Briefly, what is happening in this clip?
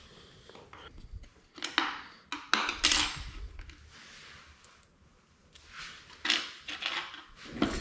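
Irregular metallic clinks and short scrapes of a steel hex key working the skid-plate bolts under a Sur Ron electric dirt bike's frame.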